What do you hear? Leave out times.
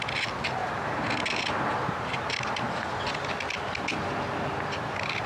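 Sloyd knife slicing shavings from a green alder spatula blank.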